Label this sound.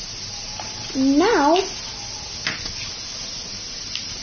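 stapler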